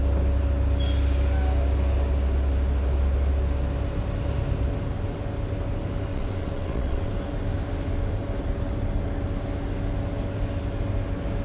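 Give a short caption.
Heavy diesel engines of dump trucks and an asphalt paver running steadily with a strong low rumble.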